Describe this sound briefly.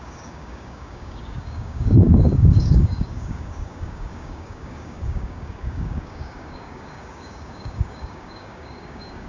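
Wind blowing through grass, with gusts buffeting the microphone.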